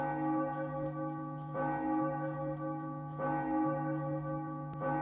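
A deep bell tolling, struck four times about every one and a half to two seconds, each stroke ringing on into the next.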